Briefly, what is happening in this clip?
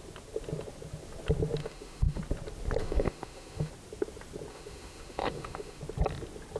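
Muffled underwater sound heard through an SJ4000 action camera's waterproof housing.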